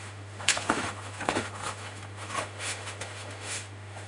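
Foam packing blocks and a cardboard box being handled: rubbing and rustling as a CPU cooler packed in foam is pulled out of the box. There are a few sharp scrapes in the first couple of seconds, then softer rustling.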